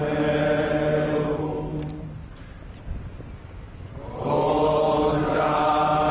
Sant'Agnello, Italie - Black procession of the Easter
At 3 o'clock in the night, more than 200 men walk in the village with the 'Black Madonna'. They move slowly, all the bodies and faces hidden in a black suit, singing and praying.